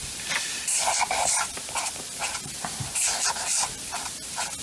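Faber-Castell ink pen scratching across sketchbook paper, writing letters in short strokes: one cluster of strokes about a second in and another about three seconds in, with a few fainter ticks between.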